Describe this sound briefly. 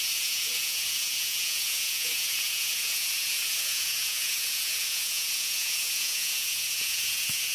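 Chicken pieces sautéing in hot oil with ginger, garlic, onion and tomato in a nonstick frying pan: a steady, even sizzle.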